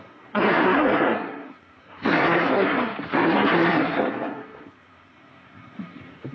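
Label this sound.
gunshot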